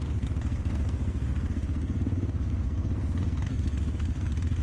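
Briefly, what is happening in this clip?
2004 Yamaha Bear Tracker ATV's single-cylinder four-stroke engine, fitted with an FMF exhaust, running steadily, with a few light knocks and clatter now and then.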